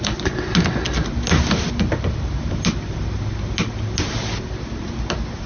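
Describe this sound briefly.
Lock pick raking and lifting the pins of a Medeco Keymark SFIC core under tension: faint, irregular metal clicks and ticks.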